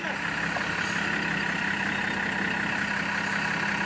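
A heavy vehicle's diesel engine, tractor or truck, running at a steady speed with no revving, as a stuck truck is being readied for a tow out of deep mud.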